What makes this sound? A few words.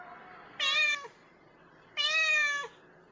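cat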